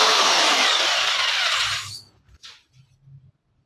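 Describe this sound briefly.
Power jigsaw cutting a curved notch out of a clamped pine board, a loud, high-pitched buzz.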